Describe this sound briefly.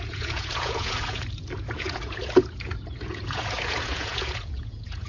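Water pouring and splashing as a plastic tub holding caught crucian carp is emptied into a pond, with small splashes and knocks throughout.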